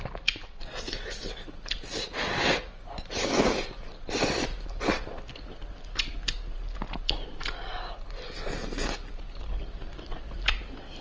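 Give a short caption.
Close-miked eating of noodles: slurping and wet chewing.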